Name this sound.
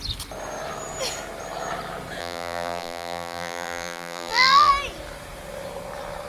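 child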